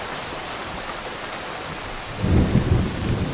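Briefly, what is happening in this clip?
Thunderstorm: steady heavy rain hissing, with thunder rumbling.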